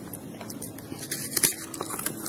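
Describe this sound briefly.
A person biting and chewing chunks of freezer frost close to the microphone: many irregular, crisp crunches with brief pauses between bites.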